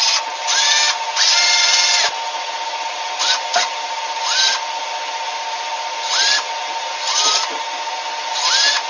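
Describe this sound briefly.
Cordless drill boring into a raw carrot.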